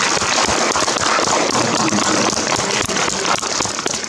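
Audience applauding: a dense clatter of many hands clapping, held steady.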